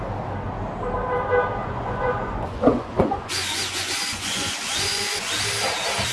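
Cordless drill/driver running into a pine upright, starting abruptly about halfway in with a steady motor whine that steps in pitch. Before that there is a low hum with a brief pitched tone and a couple of knocks.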